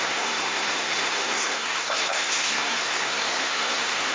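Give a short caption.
Steady rush of a rocky valley stream with a few scattered clicks.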